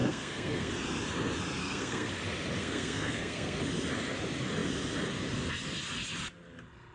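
High-pressure water jet from a pressure washer wand spraying onto the sheet-metal twine box lid of a New Holland BC5070 square baler: a steady hiss with a slightly wavering tone that cuts off suddenly about six seconds in.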